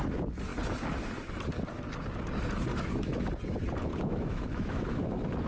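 Santa Cruz Nomad 2022 mountain bike descending a dirt trail at speed: wind rushing over the action-camera microphone, tyres rumbling over the ground and the bike clattering over bumps with many short knocks.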